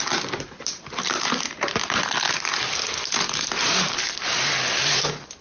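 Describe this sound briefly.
Crinkling plastic wrap and scraping cardboard as a rolled canvas in a cellophane sleeve is worked out of a tightly packed cardboard box.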